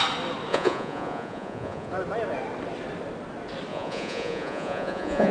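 Spectators' voices and chatter echoing in a large hall, with two short sharp sounds about half a second and half a second in, and one louder, held voice near the end.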